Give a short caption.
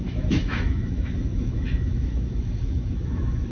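Gym locker room noise.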